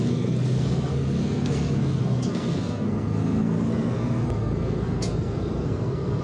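City bus engine running as the bus drives, heard from inside the cabin: a steady low drone that shifts slightly in pitch, with a faint thin whine. A couple of sharp clicks come about four and five seconds in.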